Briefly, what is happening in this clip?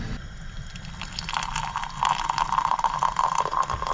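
Portable butane stove burner hissing steadily under a pot.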